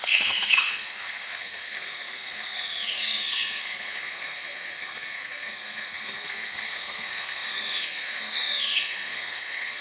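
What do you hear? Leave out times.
Steady high-pitched drone of a forest insect chorus, with a bird's short descending whistled notes in groups of two or three and a few small clicks and rustles.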